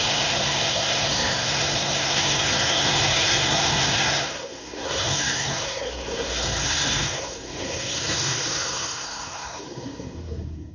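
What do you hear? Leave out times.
Volkswagen 70 A car alternator spun up fast while generating into a small test bulb, with its voltage regulator bypassed. It makes a whine with a rushing fan hiss, steady for most of the run.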